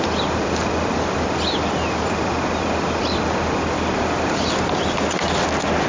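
Outdoor ambience: a steady low background hum with faint, short bird chirps every second or so. Near the end a few sharp clicks and rustles, the loudest about five and a half seconds in, as the handheld camera is swung and handled.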